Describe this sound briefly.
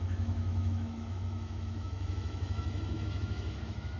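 Union Pacific freight train passing.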